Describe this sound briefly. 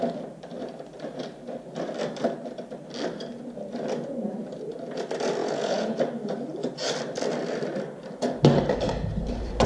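Vertical window blinds on a sliding glass door being worked by hand: the plastic wand and gears turn the vanes, and the carriers rattle along the head rail as the slats clack together, making a run of irregular mechanical clicks and ratcheting.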